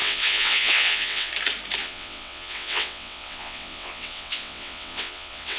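A burst of rustling handling noise, then scattered soft clicks and ticks as a plastic cup of iced drink is handled and sipped through a straw.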